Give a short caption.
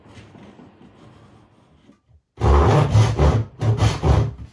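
A hand tool scraping ash wood in strokes.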